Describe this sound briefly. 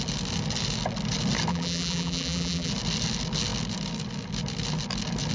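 Steady road noise on a bicycle ride in the rain.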